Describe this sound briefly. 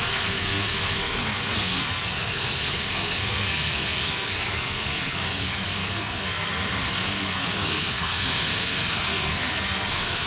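CNC gantry profile-cutting torch cutting through steel plate: a loud, steady hiss.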